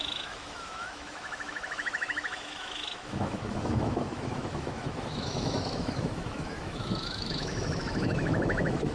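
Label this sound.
thunder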